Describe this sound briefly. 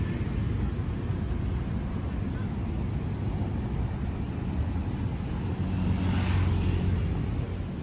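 City street traffic noise: a steady low rumble of passing cars.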